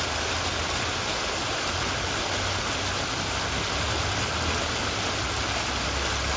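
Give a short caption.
Snowmelt runoff creek running high, a steady rush of water splashing over rocks in small white-water cascades.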